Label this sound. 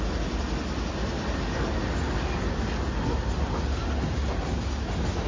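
train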